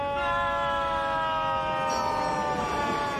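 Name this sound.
yell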